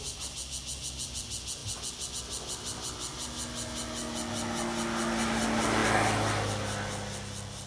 Donghe Township, Taitung County - Cicadas and Traffic Sound
Traffic Sound, Cicadas sound
Zoom H2n MS +XY